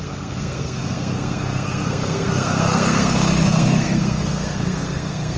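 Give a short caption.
A motor vehicle passing by.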